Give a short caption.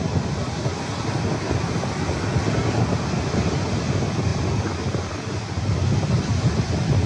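Surf breaking and washing up a sandy beach, with wind buffeting the microphone.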